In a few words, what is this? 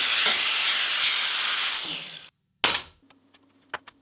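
angle grinder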